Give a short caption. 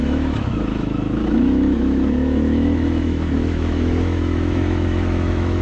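KTM dirt bike engine running under a rider on singletrack, its pitch rising and falling with the throttle.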